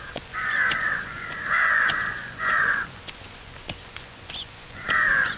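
Crows cawing: three harsh caws about a second apart, then another after a pause of about two seconds.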